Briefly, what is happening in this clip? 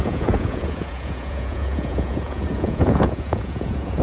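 1942 Ford truck's flathead V8 idling steadily with a deep, even drone.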